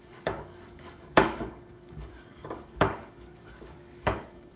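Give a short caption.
Festival dough being mixed by hand in a bowl: about six irregular knocks and thuds of the bowl.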